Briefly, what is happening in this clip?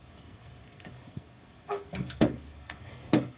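Plastic toy RC quad being handled: scattered light clicks and taps.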